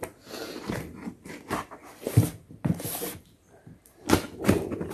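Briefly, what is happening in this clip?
Scissors cutting through packing tape on a cardboard box.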